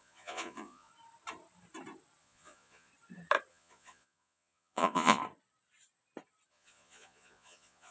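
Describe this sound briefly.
Plastic spoon scooping steamed fermented cassava out of a plastic bowl: a few light knocks and scrapes.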